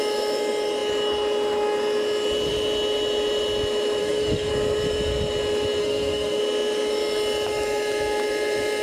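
Cherylon portable handheld car vacuum running with a steady whine and rush of air, its hose nozzle drawn over a carpeted car floor mat, sucking up debris.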